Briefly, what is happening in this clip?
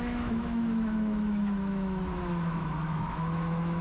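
Tuner race car's four-cylinder engine, heard from inside the cabin while racing laps of an oval. Its note climbs slowly under throttle.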